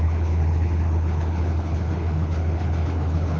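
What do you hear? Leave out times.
Tractor-driven maize sheller turning over on a Massey Ferguson tractor's PTO shaft, running empty with no maize fed in, to clear out the machine before threshing: a loud, steady low hum under an even rushing noise.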